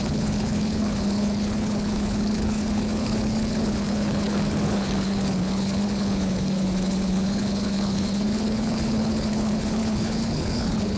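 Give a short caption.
Alien v2 FPV quadcopter's electric motors and propellers buzzing, picked up close by its onboard camera. The pitch wavers a little up and down as the throttle changes.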